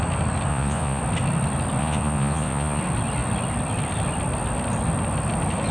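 Outdoor field ambience: a steady low rumble and hiss with a thin, constant high-pitched whine and a few faint scattered ticks.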